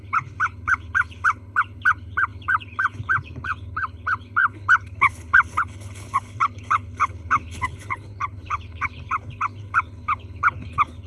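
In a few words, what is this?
ostrich chick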